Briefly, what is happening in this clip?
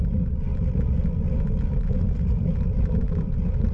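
Wind rumbling over the microphone together with the rolling noise of a cyclocross bike ridden off-road, a steady low rumble broken by a few sharp rattles.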